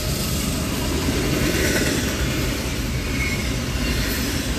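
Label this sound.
freight train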